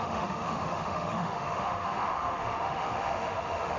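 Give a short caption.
Ride noise inside a Üstra Stadtbahn light-rail car on the move: a steady rumble of wheels running on the rails that neither rises nor falls.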